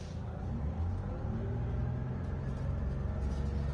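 Detroit Diesel 6V71N two-stroke V6 diesel of a 1982 GM New Look bus pulling under way, heard from inside the cabin; it gets louder about a second in and its pitch rises slowly as the bus accelerates. A short hiss at the very start.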